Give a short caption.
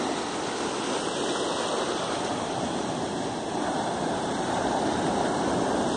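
Sea surf breaking close by and foam washing over the sand: a steady rush of water that swells and eases as the waves come in.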